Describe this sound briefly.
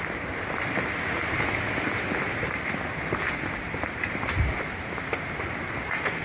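Footsteps on paving: a few irregular light clicks over a steady faint hiss of open-air background.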